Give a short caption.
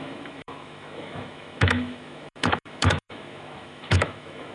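Computer keyboard keys being pressed.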